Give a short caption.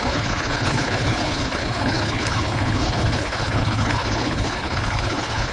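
Motorcycle engine running steadily at low road speed, mixed with wind and road noise on the microphone.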